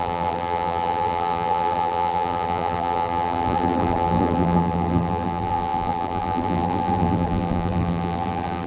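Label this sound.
rain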